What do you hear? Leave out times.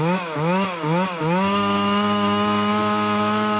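Shindaiwa 1039S 40 cc two-stroke chainsaw engine being run on test.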